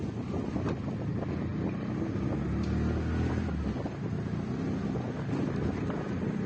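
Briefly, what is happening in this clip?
Vehicle engine running over a steady rush of road and wind noise, the engine note shifting up and down a few times.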